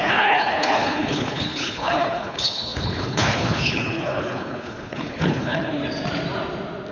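Players' and spectators' shouts echoing in a sports hall, with sharp thuds of a futsal ball being kicked and bouncing on the court. The loudest crack comes just before three and a half seconds in, as a shot goes in at goal.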